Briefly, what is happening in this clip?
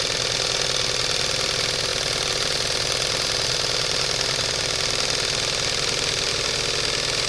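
Singer 320K sewing machine running steadily while stitching zigzag seams through a thick leather-like sheet.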